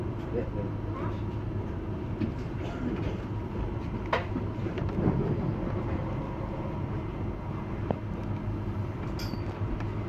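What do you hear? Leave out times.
AOMC metre-gauge electric train heard from the cab while running slowly on street track: a steady low hum with scattered clicks and rattles.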